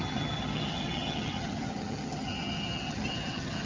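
Busy street noise: vehicle engines running, with a low rumble swelling about two seconds in, and high steady beeping tones twice. Underneath, a large wok of oil is sizzling as batter-dipped garlic chops deep-fry.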